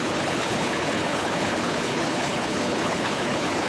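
Steady, loud rushing hiss that holds an even level without any change.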